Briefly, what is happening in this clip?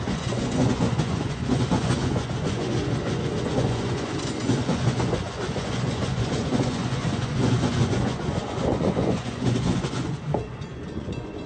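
Amtrak passenger train of Amfleet coaches rushing past at speed, a loud rush of steel wheels on rail with clickety-clack.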